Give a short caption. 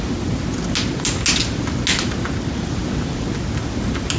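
Light, sharp clicks from an Indian ringneck parakeet's beak nibbling at the string and clip of a hanging toy shoe.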